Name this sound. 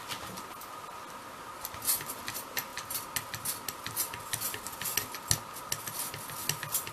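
paint mixing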